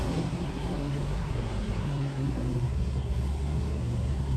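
LS-based V8 engine in an old Chevy pickup running at idle just after catching, a steady low hum with a slight rise near the end.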